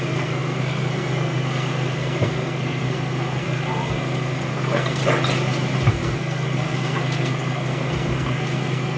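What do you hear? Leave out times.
A steady low hum.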